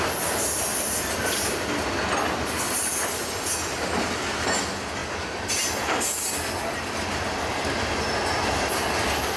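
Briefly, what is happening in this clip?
Freight cars rolling past close by: a steady rumble and clatter of steel wheels on the rails.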